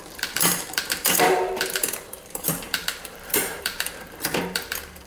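Mountain bike drivetrain turned by hand in a repair stand: the chain running over a Sunrace CSMX3 11-46 10-speed cassette, with irregular clicks and clunks as the rear derailleur shifts it across the cogs, some with a short metallic ring. The gears are being run through to check the shifting on the newly fitted cassette.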